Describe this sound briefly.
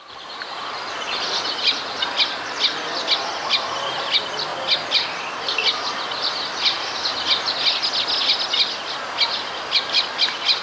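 Weaver birds chirping and chattering rapidly, many short calls overlapping, with a faint steady high tone behind them.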